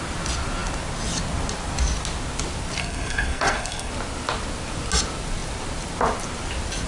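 Curved fillet knife cutting a coho salmon along its backbone on a cutting board: quiet slicing and handling with three sharp clicks of the blade, the loudest about three and a half seconds in.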